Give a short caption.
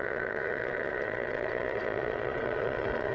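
Tamiya Grand Hauler RC tractor truck driving over gravel with a loaded trailer.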